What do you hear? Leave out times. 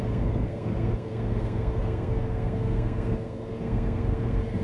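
A car driving uphill on a highway.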